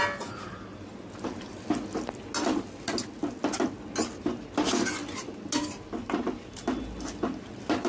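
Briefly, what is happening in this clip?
Stainless steel ladle stirring thick vegetable kurma in a kadai, scraping through the curry with many irregular clinks and knocks against the pan.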